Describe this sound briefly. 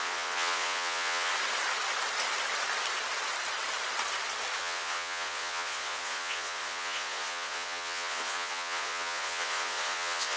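Steady rain falling on a Perspex (clear acrylic sheet) shed roof: a dense, even patter of drops with scattered sharper single drop hits.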